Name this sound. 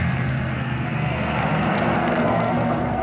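engine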